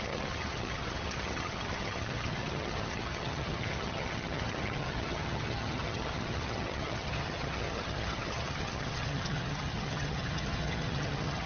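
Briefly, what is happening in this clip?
Heavy rain falling steadily on trees and foliage, an even hiss of rain.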